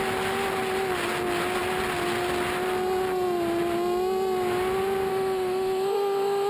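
Mini FPV quadcopter's brushless motors and propellers whining in flight, picked up by the onboard camera, over a hiss of air. The pitch holds steady, dips a little about three and a half seconds in and rises again near the end as the throttle changes.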